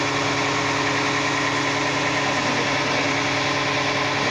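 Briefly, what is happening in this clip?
Fire truck's diesel engine running steadily at idle, a low even hum.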